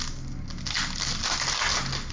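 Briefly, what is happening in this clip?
Hockey card boxes and packs being opened by hand: wrappers and packaging tearing and crinkling in irregular bursts, with a few sharp knocks of cardboard being handled.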